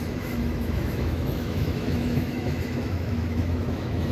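CSX double-stack intermodal freight train's well cars rolling past, with a steady rumble of steel wheels on the rails.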